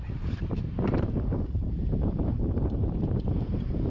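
Wind buffeting the microphone in a steady low rumble that gets louder about a second in, with a few light knocks.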